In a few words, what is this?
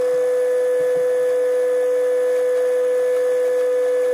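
lathe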